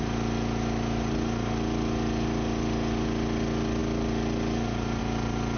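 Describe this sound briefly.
Engine of a 40-ton hydraulic log splitter running steadily under load while the ram splits red river gum.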